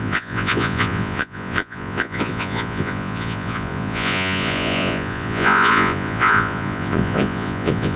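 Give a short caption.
Batoning kindling.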